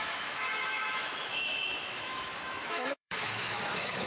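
Street traffic with vehicle horns tooting briefly. After a sudden cut, louder road and engine noise from riding in an open auto-rickshaw through traffic.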